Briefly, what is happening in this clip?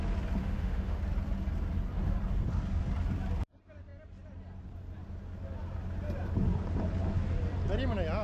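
Steady low rumble of a moored fishing boat's engine running, with voices in the background.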